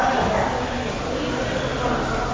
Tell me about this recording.
Biblioteca Universidad de Medellín, día soleado. Sonido tónico: Conversaciones lejanas. Señal sonora: Conversación cercana, sillas, pito y gritos lejanos de partido de fútbol. Tatiana Flórez Ríos - Tatiana Martínez Ospino - Vanessa Zapata Zapata